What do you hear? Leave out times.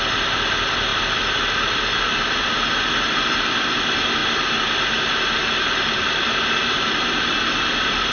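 Engine-room machinery running.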